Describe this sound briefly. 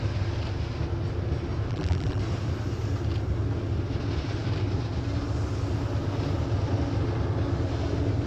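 Iron ore freight train running past.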